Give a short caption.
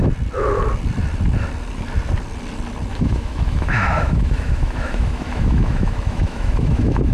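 Wind buffeting the microphone over the low rumble and rattle of a mountain bike rolling along a dirt track.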